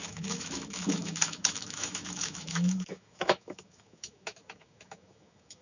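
Clicks and knocks of white flat-pack bookshelf panels being handled and fitted together, busy for about four seconds, then scattered light clicks.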